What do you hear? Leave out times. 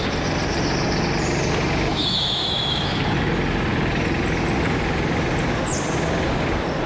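Go-kart engine running hard and steady, heard from the driver's seat, with short tyre squeals several times through the corners and an occasional knock.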